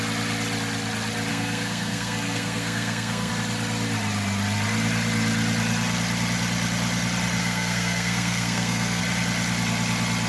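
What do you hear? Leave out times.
Nissan GT-R's 3.8-litre twin-turbo V6 idling steadily.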